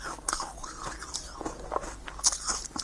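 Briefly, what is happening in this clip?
Close-miked biting and chewing of a crunchy pink corn-cob-shaped treat: a run of sharp crunches and crackles.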